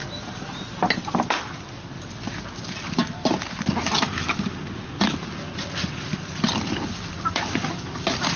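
Meatballs being mixed with sauce and chili flakes in a stainless steel bowl with a wooden spoon: irregular clacks and knocks of the spoon against the bowl.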